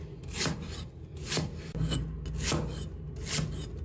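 Cleaver slicing through a stalk of Chinese leek onto a wooden cutting board: five separate knife strokes, each a short knock, a little under a second apart.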